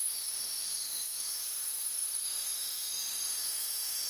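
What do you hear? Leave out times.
Parkside electric sharpening station's grinding wheel grinding the serrated edge off a steel kitchen knife: a loud, steady, hissing grind as the blade is held against the turning stone.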